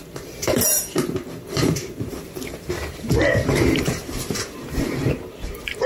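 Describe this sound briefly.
Close-up eating sounds: a metal fork against a plate and mouth sounds of eating strawberry shortcake, in a few short sharp bursts.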